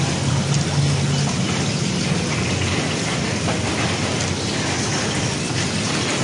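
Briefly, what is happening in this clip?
Steady patter of rainwater on corrugated metal roofs after a shower, with a low rumble underneath.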